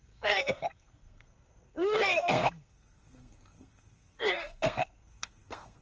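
A person coughing and clearing the throat in harsh bursts: a short pair of coughs, then one long, loud hacking cough about one and a half seconds in, and two more coughs near the end.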